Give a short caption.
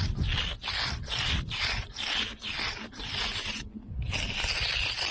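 Hand magnesium float scraping back and forth over fresh concrete.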